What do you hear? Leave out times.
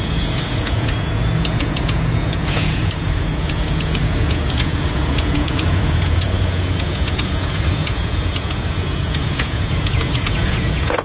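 Scattered sharp clicks from a hand wrench as the camshaft-cap bolts on a cylinder head are rechecked for torque, over a steady low hum of a running vehicle engine.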